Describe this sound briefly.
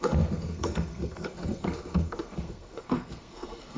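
Plastic electric kettle body being handled and turned over in the hands: irregular light plastic clicks and knocks.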